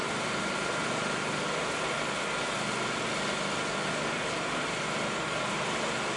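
Steady engine noise with a faint high whine running through it, with no breaks or sudden events.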